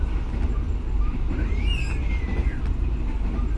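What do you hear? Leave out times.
Passenger coach of the Argo Wilis express train running at speed, heard from inside: a steady low rumble from the wheels and car body.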